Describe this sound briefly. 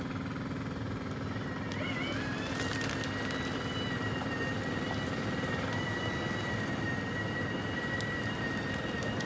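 Skyline logging machinery (yarder and motorized grapple carriage) running steadily under load as a log turn is yarded uphill.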